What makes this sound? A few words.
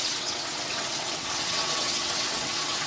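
frying food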